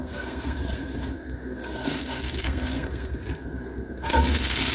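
Metal spatula scraping and tapping faintly under a dosa on a hot iron tawa; about four seconds in the dosa is flipped back onto the pan and a steady sizzle starts suddenly.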